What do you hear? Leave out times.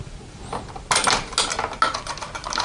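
Handling clatter of a softbox lamp holder and its mounting bracket being fitted onto a light stand.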